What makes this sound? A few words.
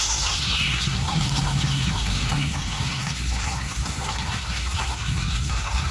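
water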